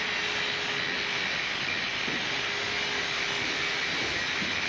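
Electric angle grinder grinding metal: a steady high hiss from the disc on the workpiece, with a faint low hum under it, easing off slightly near the end.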